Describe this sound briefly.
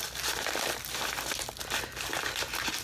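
The wrapping of a mailed package crinkling as it is handled and turned over, with many short, irregular crackles.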